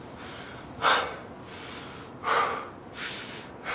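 A man breathing hard from exertion: four short, quick breaths a little over a second apart, faint.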